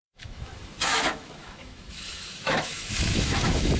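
Chicken sizzling on a charcoal grill, with two short scraping bursts and a low rumble from about three seconds in.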